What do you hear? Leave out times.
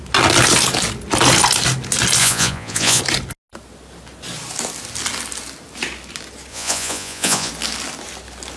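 Slime being pressed, stretched and torn by hand, making sticky crackling and crinkling sounds.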